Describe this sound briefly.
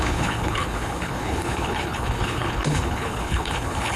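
BMX bike rolling over concrete pavement.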